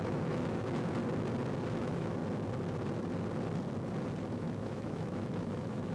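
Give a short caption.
Space Shuttle Columbia's solid rocket boosters and main engines during ascent.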